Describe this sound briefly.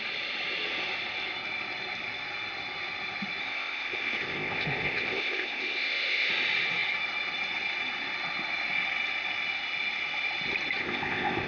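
Scuba regulator breathing underwater.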